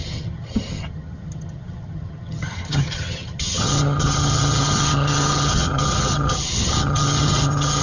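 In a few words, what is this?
hair dryer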